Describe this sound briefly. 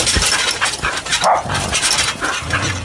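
A dog panting hard as it jumps on a trampoline.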